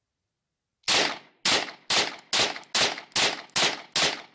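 A copy of a Beretta 92FS 9mm semi-automatic pistol fired rapidly with local 9mm ammunition: nine shots at a little over two a second, starting about a second in.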